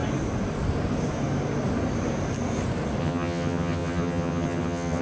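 Handheld butane gas torch burning with a steady hiss as it sears a scallop in its shell.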